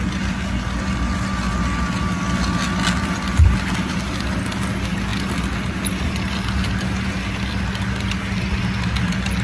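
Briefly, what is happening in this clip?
Steady low hum of a model railroad's Chessie System diesel locomotives running as they approach.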